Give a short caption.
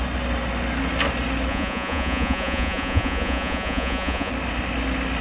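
Caterpillar 312 hydraulic excavator's diesel engine running steadily under working load as it swings and dumps soil into a dump truck, mixed with the trucks' idling diesels. A few faint knocks sound over the steady drone.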